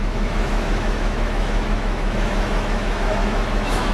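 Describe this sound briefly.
Heavy surf breaking in a steady, loud roar, with a constant low hum underneath.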